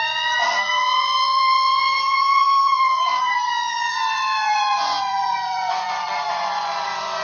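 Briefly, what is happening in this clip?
Several fire truck sirens sounding at once, their overlapping wails sliding slowly up and down in pitch.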